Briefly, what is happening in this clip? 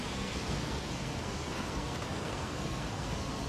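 Steady rushing noise of a shallow river flowing past, mixed with wind buffeting the microphone.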